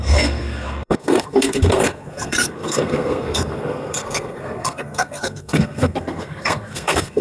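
Oil heating in a frying pan on a gas stove, crackling with irregular sharp pops and clicks, thickest about a second in and with a few louder single pops later.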